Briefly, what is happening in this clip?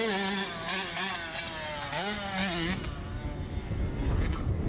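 Small dirt bike engines running on a motocross track.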